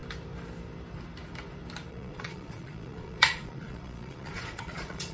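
Plastic clicks and rattles from handling an electric airsoft AK-47 replica as its charging handle is tugged at without pulling back, with one sharp, louder click about three and a half seconds in.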